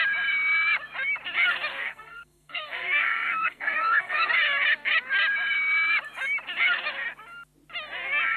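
A flock of flamingos calling, with many overlapping calls in stretches of a few seconds broken by brief pauses.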